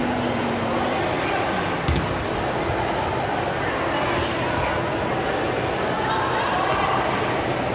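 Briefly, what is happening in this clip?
Steady hubbub of voices from spectators and players in a school gymnasium.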